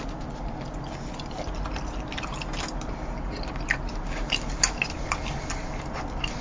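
A person chewing a mouthful of food close to the microphone: faint, irregular small clicks of mastication.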